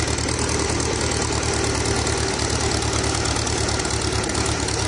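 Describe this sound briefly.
Farmall F-20 tractor's four-cylinder engine running steadily under way.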